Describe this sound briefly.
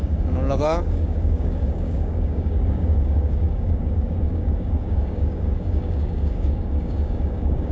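Steady low rumble of a ship's engine running while the vessel is underway, heard on the open deck.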